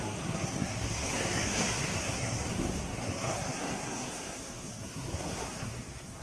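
Sea surf breaking and washing up a sandy shore, a steady rushing wash that swells and then slowly eases, with wind buffeting the microphone.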